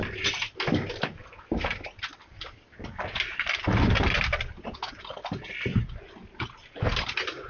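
Footsteps and scrambling over loose rock rubble and old timbers, with irregular scrapes and knocks of stone. A louder rush of movement noise comes about halfway through.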